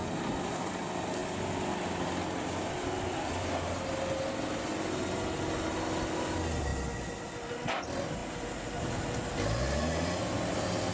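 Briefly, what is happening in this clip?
Kubota DC93 Extra rice combine harvester running while cutting and threshing, a loud steady mechanical sound from its engine and machinery.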